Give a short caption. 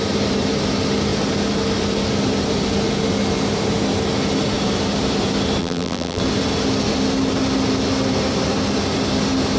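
Turbofan engines of a Frontier Airlines Airbus A320-family jet running at taxi idle: a steady drone with two constant hums, one low and one higher, over a broad rushing noise.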